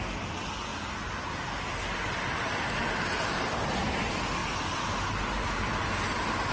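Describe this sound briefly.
Cars passing one after another on a wet road.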